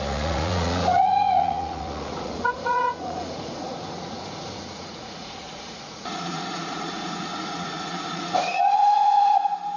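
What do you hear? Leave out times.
Train warning signals in turn.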